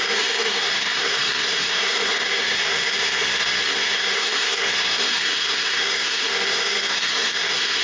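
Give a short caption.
Bench belt sander running with a steady whine over the hiss of the belt.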